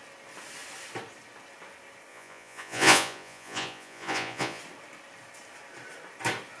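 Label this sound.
computer case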